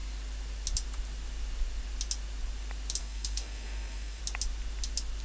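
Computer mouse button clicking at irregular intervals, about eight short clicks, many heard as a quick pair of ticks from press and release. A steady low hum runs underneath.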